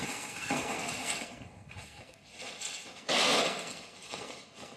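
A single loud, sudden crash about three seconds in, dying away within half a second: corrugated sheet-metal roofing struck as a truck cab squeezes under it.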